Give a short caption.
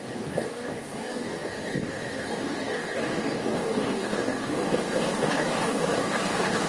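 Narrow-gauge steam locomotive at a station.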